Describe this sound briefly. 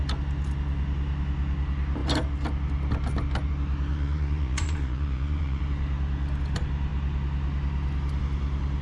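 Big truck's diesel engine running steadily with a low drone, heard from inside the cab.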